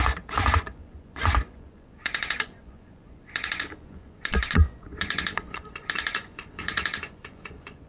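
Airsoft machine gun, a PKM-style replica, firing about nine short full-auto bursts of rapid clicking shots, with a few single clicks near the end.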